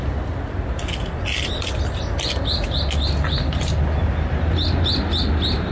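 A small bird chirping: short high notes repeated about four a second, in a run about halfway through and another near the end. A few sharp clicks of twigs and branches being handled come before the chirps.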